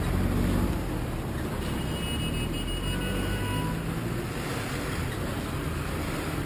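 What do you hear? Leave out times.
City buses passing close by with a low engine rumble over steady street traffic.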